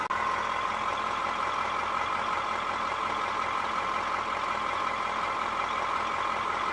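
KamAZ-43118 truck's diesel engine idling steadily, heard from inside the cab.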